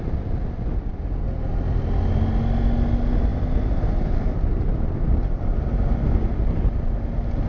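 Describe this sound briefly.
Motorcycle on the move.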